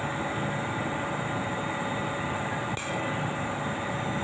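A single sharp metallic clack about three seconds in from an electric crane hoist worked by its pendant push-button control, over a steady hum.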